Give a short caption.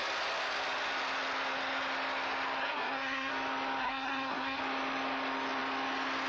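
Bulk tanker's pneumatic blower and truck engine running steadily, a loud rushing hiss with a steady hum beneath it, as air is pushed through the trailer's piping for unloading plastic resin.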